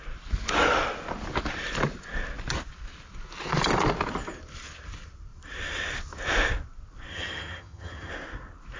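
Mountain bike riding down a rough dirt trail: uneven rattling and knocks from the bike over the ground, the strongest about halfway through, with the rider breathing hard.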